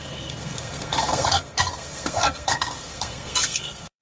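Flat steel spatula clanking and scraping against an iron wok in repeated strokes as egg fried rice is stirred and tossed, with the rice sizzling over a steady low rumble. The sound cuts out about four seconds in, and a quieter low rumble follows.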